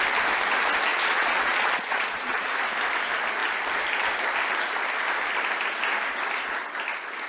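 Audience applauding steadily, a dense crackle of many hands clapping, fading out near the end.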